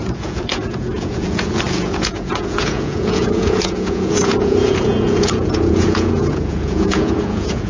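Playing cards being dealt onto a cloth-covered table: a dozen or so short, sharp card snaps and clicks at irregular intervals over a steady low room hum.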